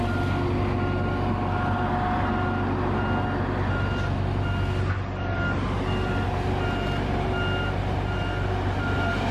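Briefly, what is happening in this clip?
Heavy diesel engines of a log truck and logging machinery running steadily.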